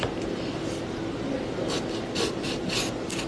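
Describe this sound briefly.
Wooden pencil scratching on paper in short, quick strokes, with brief pauses between runs.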